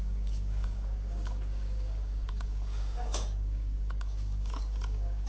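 Scattered clicks of a computer mouse and keyboard as 3D CAD objects are selected and moved, with the sharpest click about three seconds in, over a steady low electrical hum.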